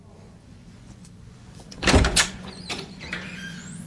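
A wooden apartment door being unlocked and opened: a loud clack of the lock and handle about halfway through, then a few lighter clicks and a short rising squeak as the door swings open.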